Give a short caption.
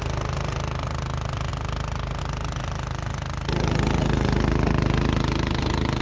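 Toro Power Max 828 two-stage snowblower running steadily under load as it clears heavy, wet snow, its engine and auger churning together.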